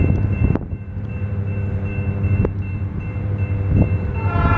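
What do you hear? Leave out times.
Approaching diesel freight locomotive.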